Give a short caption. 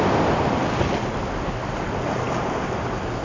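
Waves and surf breaking, with wind buffeting the microphone.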